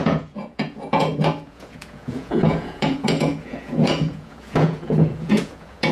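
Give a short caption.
Rapid metal-on-metal tapping and knocking on a bushing press clamped to a steel lower control arm, as the press and pry bar are worked to free a tight fit.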